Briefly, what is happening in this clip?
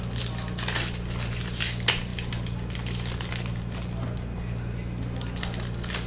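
Plastic trading-card pack wrappers crinkling and tearing in irregular bursts as packs are opened, over a steady low hum.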